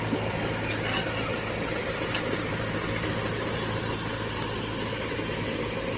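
Diesel engines of a Mahindra tractor and a JCB 3DX backhoe loader idling steadily, an even low throb.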